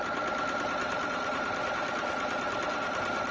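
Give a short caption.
Electric sewing machine stitching a seam.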